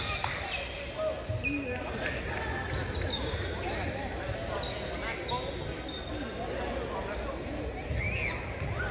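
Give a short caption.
Basketball being dribbled and bouncing on a hardwood gym court, a run of sharp thuds over indistinct voices of players and onlookers.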